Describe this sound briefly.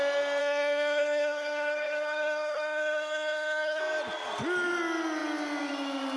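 A ring announcer's voice over an arena PA calling out the boxing match winner in a drawn-out style.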